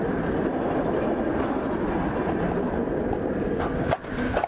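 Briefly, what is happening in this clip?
Steel roller coaster train running on its track, heard from a camera mounted on the train: a steady rush of wind on the microphone with the rumble of the wheels on the rails.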